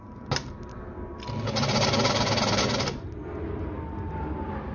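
Vintage sewing machine, converted to run from an electric motor through its handwheel, clicks once and then runs fast for about a second and a half, its needle mechanism clattering, before falling back to a quieter hum.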